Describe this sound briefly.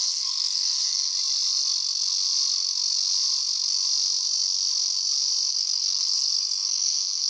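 Male Ezo cicada (Lyristes japonicus) singing: one continuous, steady, high-pitched buzzing drone that does not break.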